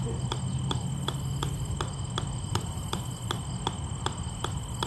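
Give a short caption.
A golf ball bouncing again and again on the steel head of an 8-pound sledgehammer.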